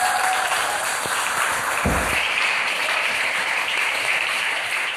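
Audience applauding, with one short low thump about two seconds in; the applause grows fuller just after it.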